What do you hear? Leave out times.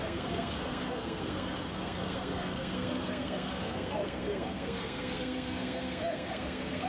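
Heavy diesel construction machinery, a tracked excavator and a concrete mixer truck, running steadily with a constant engine drone, under the chatter of a crowd of many people talking at once.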